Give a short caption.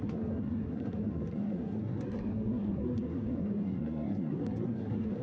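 Airbus A319 cabin noise in the climb just after takeoff: the jet engines and airflow make a loud, steady rushing roar, with a steady low hum running under it.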